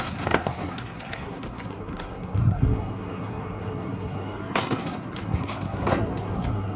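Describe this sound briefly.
Metal baking tray clattering against the oven rack as it is handled and slid into the oven: a scattered series of sharp clanks and clicks.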